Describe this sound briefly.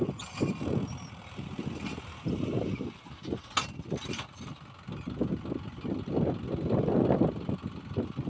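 Mahindra Yuvo diesel tractor engine running under load as it pulls a plough through the soil, heard close up; the low rumble swells and fades unevenly.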